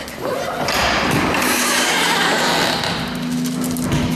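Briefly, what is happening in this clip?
Footsteps and small knocks of someone walking through a barn.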